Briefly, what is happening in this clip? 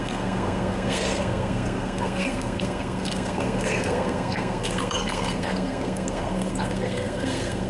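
A person eating instant noodles: chewing and several short slurps, with occasional light clicks of a metal spoon and chopsticks against the bowl, over a steady low hum.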